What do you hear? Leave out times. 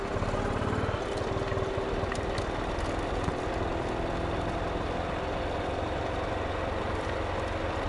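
BMW R27 single-cylinder four-stroke engine running steadily at low revs as the motorcycle is ridden.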